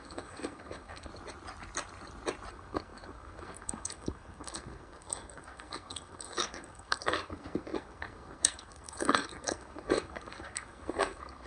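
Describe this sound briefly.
Close-miked chewing of curried asparagus spears.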